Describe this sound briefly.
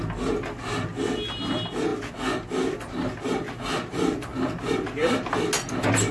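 Old Ruston diesel engine being hand-cranked with a starting handle.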